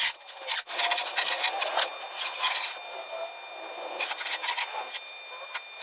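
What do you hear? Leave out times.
Oxy-acetylene gas-welding torch hissing in uneven bursts against a steel wing repair panel.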